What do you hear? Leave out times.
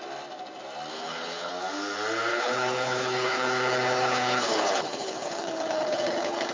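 Peugeot Speedfight 50cc liquid-cooled two-stroke scooter engine accelerating with a rising pitch and held at high revs.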